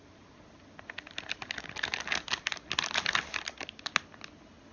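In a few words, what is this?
plastic wrapper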